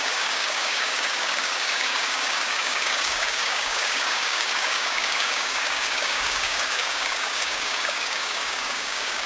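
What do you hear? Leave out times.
Woodland brook flowing and babbling in a steady, even rush, the gentle rushing made by air bubbles mixed into the moving water.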